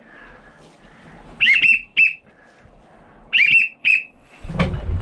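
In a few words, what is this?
duck whistle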